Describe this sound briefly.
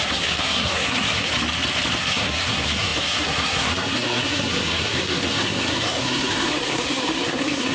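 Carbureted truck engine, fitted with a Holley carburetor and nitrous kit, idling steadily with the intake scoop off while its ignition timing is checked with a timing light.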